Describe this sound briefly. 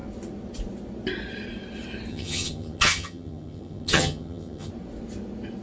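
A chef's knife being handled on a plastic cutting board: a few sharp clicks and knocks as the plastic blade sheath is pulled off and the knife is set back down.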